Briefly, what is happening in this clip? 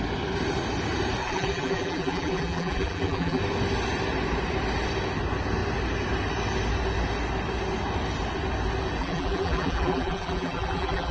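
Twin-engine wide-body jet airliner taxiing, its turbofan engines running at low power with a steady whine of several tones over a rumble.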